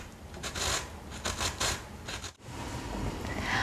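Irregular scraping and clicking of kitchen utensils at work in cooking. The sound cuts out completely for a moment about two and a half seconds in.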